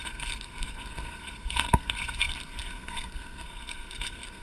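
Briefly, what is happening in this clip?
Mountain bike riding over rough, stony dirt: tyres crunching, and the frame and chain rattling with sharp knocks at every bump.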